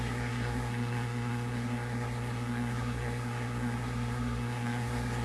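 Steady electrical mains hum, a buzz with a long run of overtones that does not change.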